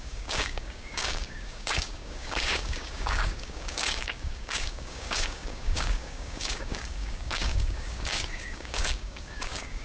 I recorded these footsteps with a ZoomH1N handy recorder. It was recorded on a peat bog nature reserve after a lot of rain.
steps, squish, natural, walking, step, mud, hike, walk, zoomh1n, ground, foot, feet, folly, run, running, footstep, unedited, muddy, dirt, underfoot, footsteps, wet, puddle